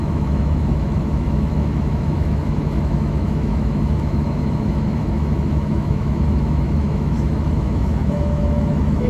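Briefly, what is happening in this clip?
Steady cabin noise inside a Boeing 737-800 on the ground, its engines and air conditioning humming.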